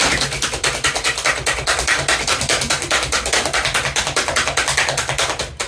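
Tarot deck being shuffled by hand: a rapid, even run of soft card clicks, many a second, that stops just before the end.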